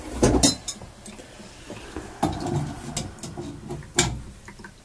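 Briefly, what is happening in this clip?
Metal hand tools (screwdrivers and pliers) clinking and clattering as they are handled.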